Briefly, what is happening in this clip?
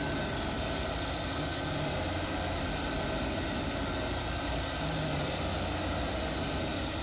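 Heavy off-road truck diesel engines running under sustained full load, pulling against each other on a tow line in deep mud, with black smoke pouring from the exhaust. A loud, steady drone.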